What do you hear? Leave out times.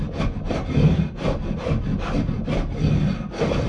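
Hand block plane shaving the edge of a Sapele mahogany board in quick repeated strokes, trimming a little off the top for a fit.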